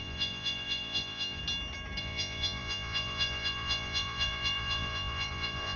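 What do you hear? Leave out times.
Railroad crossing warning bell ringing continuously, a fast, steady clanging held on several high tones, with the gates down and no train at the crossing: the signal is malfunctioning and stuck activated.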